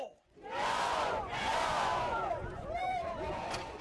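Call-and-response shouting at a rally: a man shouts a brief call and the crowd answers with a loud, sustained mass shout of many voices that fades away near the end.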